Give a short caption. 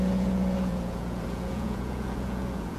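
Car engine and road noise heard from inside the cabin of a Jaguar XF on the move. The engine note climbs gradually.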